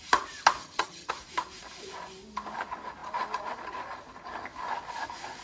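About five sharp knocks, roughly three a second, in the first couple of seconds. Then a steady scraping rub as a long wooden screed board is drawn across wet concrete to level it.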